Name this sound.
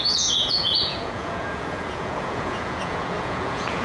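saltator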